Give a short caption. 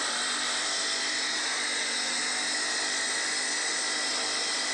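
Four-stroke ATV engine running under way, its pitch rising and falling as the throttle is opened and eased, over a steady hiss.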